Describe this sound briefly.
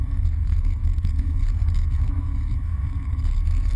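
A MINI driving on wet tarmac, heard from inside the cabin: a steady low engine-and-road rumble with tyre hiss over it.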